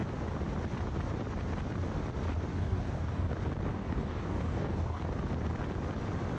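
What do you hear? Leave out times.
Steady rush of wind and road noise from a moving car, heavy at the low end, with wind buffeting the microphone.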